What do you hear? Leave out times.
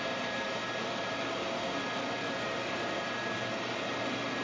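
Vutek UV-curable wide-format printer running as it prints, a steady machine whir and hiss with several constant tones.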